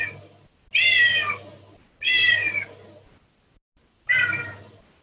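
Cats meowing: four drawn-out meows, each falling in pitch, spaced a second or two apart.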